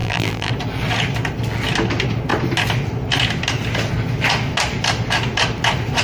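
Quick, irregular metallic clicks of a nut being spun on by hand onto the kickstand's mounting bolt of an electric bike, the clicks coming thickest in the second half.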